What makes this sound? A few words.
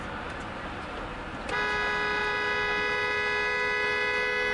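car horn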